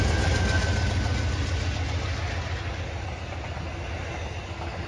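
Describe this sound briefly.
Amtrak passenger train passing at speed.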